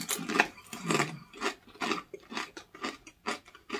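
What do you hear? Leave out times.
Someone crunching and chewing kettle-cooked potato chips.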